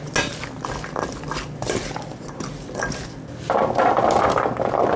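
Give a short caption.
A spoon stirring diced carrots, squash and onion in a stainless steel bowl to coat them in oil, with scattered clinks against the bowl.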